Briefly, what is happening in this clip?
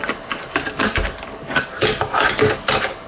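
Tech Deck fingerboard clacking on a hard surface.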